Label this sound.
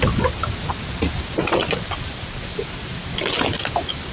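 clicks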